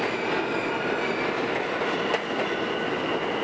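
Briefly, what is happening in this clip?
R160A subway train running past along the station platform: a loud, steady rumble of wheels on rail with rapid clacking over the rail joints.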